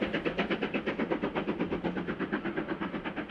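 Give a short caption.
Steam locomotives working hard up a steep gradient: a fast, even run of exhaust beats with the rumble of the train.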